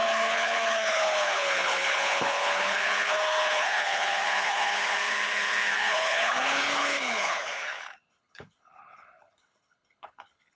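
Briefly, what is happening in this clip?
Master Mechanic oscillating multi-tool running with a steady buzzing hum as its worn blade cuts along the glued-in bellows of a wooden cuckoo clock case.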